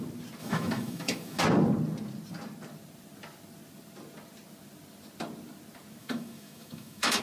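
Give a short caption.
Steel drawer runners being hooked into the slots of a sheet-steel filing cabinet's side panels: a series of sharp metal clanks and knocks in three bunches.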